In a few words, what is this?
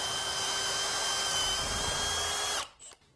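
drill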